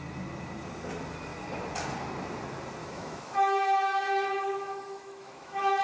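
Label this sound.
subway train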